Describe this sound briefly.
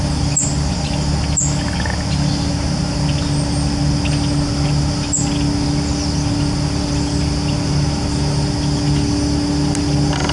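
Steady engine drone with a low hum. A fuller band of evenly spaced tones swells and fades several times, and a few faint, short, high ticks come through.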